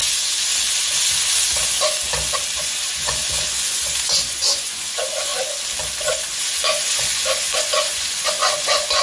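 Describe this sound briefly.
Onions, ginger and chopped garlic sizzling in oil in a wok, stirred and scraped with a slotted metal spatula that clicks and taps against the pan.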